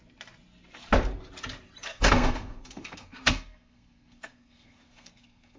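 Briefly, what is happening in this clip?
Semi truck driving, heard from inside the cab.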